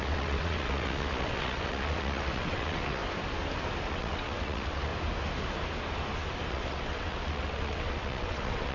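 Shallow river running down a concrete-lined canal: a steady rushing of water over a low, constant rumble.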